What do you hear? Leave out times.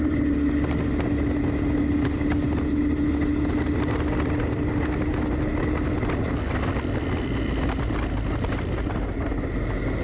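Motorcycle engine running steadily while riding at road speed, with tyre and road noise.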